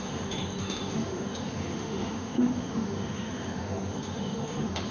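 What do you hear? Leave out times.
A steady high-pitched background tone runs throughout, with a few sharp clicks or taps.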